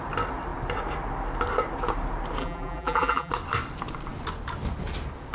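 Light plastic clicks and taps of a mechanical keyboard's parts being pressed and fitted into its case, with a quick run of clicks about two and a half seconds in.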